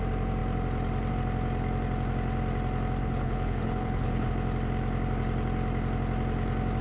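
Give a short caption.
Backhoe's diesel engine running as its hydraulic arm lifts and swings a load.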